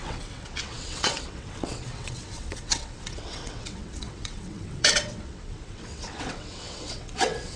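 Small metal camp cookware being handled: a tin hobo stove and a metal cup clinking and knocking as they are fitted together and set down, a handful of separate knocks with the loudest about five seconds in.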